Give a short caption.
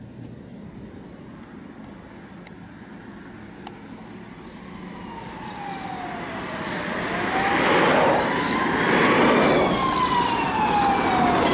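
Road traffic noise.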